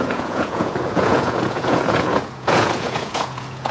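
Footsteps crunching on loose gravel as someone walks across it, in irregular bursts.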